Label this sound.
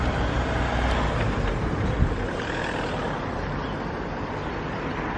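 car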